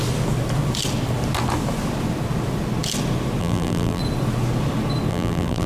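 A few sharp clicks over a low steady hum, with one louder knock about a second in.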